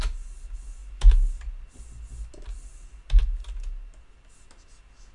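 Computer keyboard keys being pressed in a few scattered clicks, two of them louder with a dull thump, about one and three seconds in.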